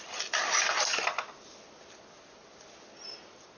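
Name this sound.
dried stems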